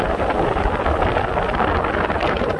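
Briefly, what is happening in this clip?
Small fishing boat's motor running under way.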